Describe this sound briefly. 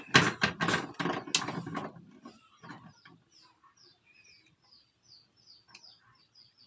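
Small clicks, taps and rustling as wires are handled and screw terminals are worked with a tester screwdriver on a plastic switch board.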